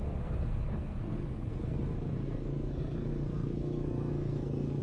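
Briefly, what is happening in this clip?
Toyota Tacoma pickup's engine running as the truck drives slowly over a rocky dirt track, heard from a camera on the hood.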